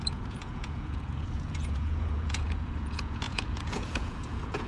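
Fat-tire e-bike in motion: a steady low rumble from the ride, with irregular sharp clicks and light rattles scattered throughout, as from the bike and its gear shaking over the road.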